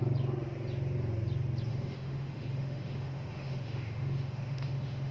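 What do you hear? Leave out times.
Small birds chirping repeatedly in short falling notes over a steady low hum.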